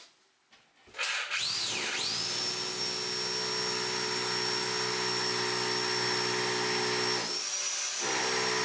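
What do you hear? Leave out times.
Bosch rotary hammer drill (Bohrhammer) on hammer action, drilling a pilot hole through a brick wall with a masonry bit.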